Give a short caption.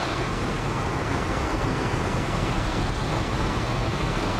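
Helicopter engine and rotor noise heard from inside the cabin in flight, loud and steady.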